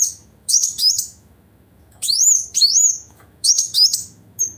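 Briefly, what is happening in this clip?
Female kolibri wulung sunbird singing.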